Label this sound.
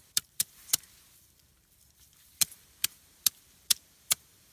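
knocking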